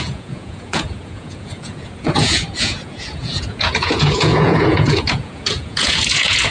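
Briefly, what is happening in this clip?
Plastic piping bag filled with spackle crinkling and rustling as it is squeezed and twisted by hand, with scattered small clicks.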